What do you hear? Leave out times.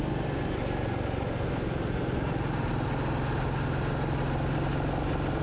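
Royal Enfield Meteor 350's single-cylinder engine and exhaust running steadily at cruising speed, the pitch drifting a little up and down with small throttle changes. A steady rush of wind and road noise runs under it.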